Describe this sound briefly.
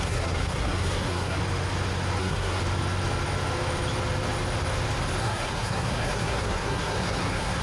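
Bus engine running with tyre and road noise, heard from inside the cabin.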